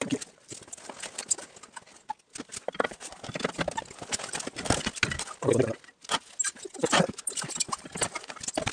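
Irregular metal clicks and knocks as the flywheel of a small single-cylinder engine is handled and fitted back onto the crankshaft.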